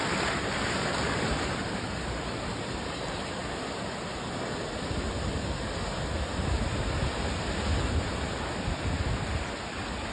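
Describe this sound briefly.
Ocean surf washing and breaking around rocks, with wind buffeting the microphone in low rumbling gusts.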